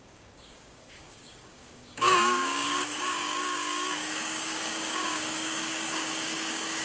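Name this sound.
vacuum cleaner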